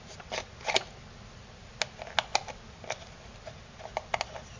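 Tight threaded front cover of a plastic dome CCTV camera being twisted off by hand, giving about ten irregular sharp clicks as it turns.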